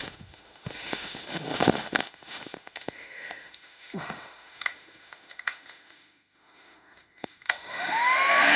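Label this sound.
hair dryer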